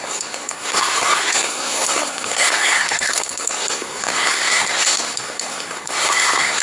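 Spinning reel cranked on a lure retrieve, its mechanism ticking in quick runs, over a rushing wash of wind and choppy water.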